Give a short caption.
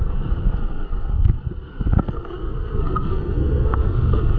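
Riding noise of a mountain bike on a dry dirt trail: wind rushing over the camera microphone and tyres rolling on dirt, with frequent short knocks and rattles from the bike over bumps and jumps.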